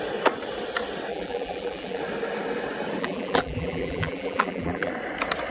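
Skateboard wheels rolling on concrete with a steady rumble, with several short, sharp clacks from skateboards, the loudest about half a second in, past the middle, and near the end.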